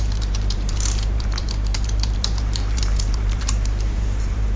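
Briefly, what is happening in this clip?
A computer keyboard being typed on.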